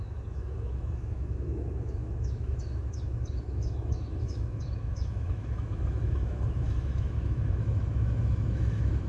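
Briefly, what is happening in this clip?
Class 37 diesel locomotive with its English Electric V12 engine, hauling a long train of box wagons past.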